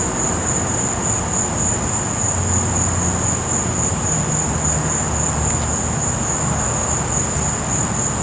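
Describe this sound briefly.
Chorus of night-singing insects, crickets among them, trilling steadily at two high pitches, with a few faint clicks along the way.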